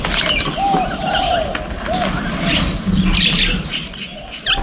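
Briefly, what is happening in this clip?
Mynas at a feeding table giving scattered short chattering calls and chirps, with wing flaps and a few sharp knocks as birds land and take off.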